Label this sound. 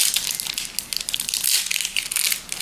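foil wrapper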